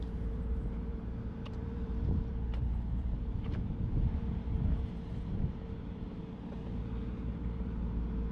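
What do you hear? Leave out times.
A large engine running steadily with a low, even hum that grows louder through the whole stretch, among city street noise.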